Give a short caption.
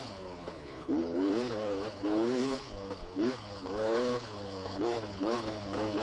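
Beta dirt bike engine revving up and down again and again as it is ridden hard.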